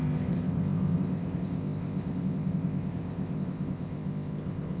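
Airliner cabin noise on the ground, heard from a window seat: the jet engines at idle and the cabin air system giving a steady drone with a constant low hum.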